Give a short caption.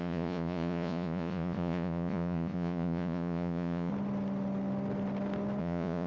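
Snowmobile engine running loud and steady under way.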